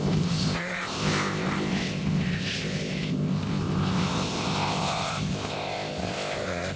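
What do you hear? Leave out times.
Several vintage twinshock motocross bikes revving, their engines rising and falling in pitch over and over as the bikes labour through deep mud.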